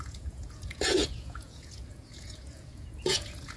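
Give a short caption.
A few scattered crunches, rustles and knocks from handling things and walking barefoot on dry leaf litter, with quiet gaps between them.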